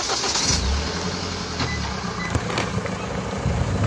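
A vehicle's engine running, with a low rumble that swells for about a second and a half shortly after the start, over a steady wash of road or wind noise.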